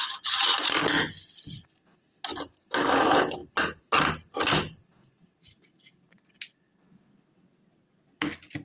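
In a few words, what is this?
meat grinder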